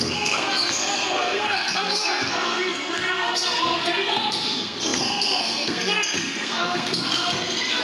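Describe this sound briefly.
A basketball game on a hardwood court: the ball bouncing as it is dribbled, sneakers squeaking on the floor, and players and spectators calling out.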